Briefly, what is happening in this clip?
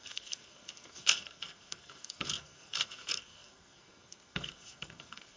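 Scattered knocks, scuffs and rustles as a canoe is hoisted up onto a portager's shoulders, with boots shifting on rocky ground.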